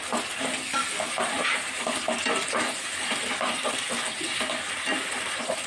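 A spatula stirring potato pieces through a thick mustard paste in a kadai: irregular short scrapes and taps against the pan, about two or three a second, over a faint sizzle from the cooking paste.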